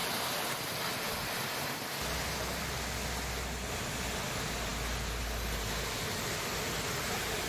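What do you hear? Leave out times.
Rushing water of the Rur river tumbling over rocks, a steady hiss that slowly grows louder.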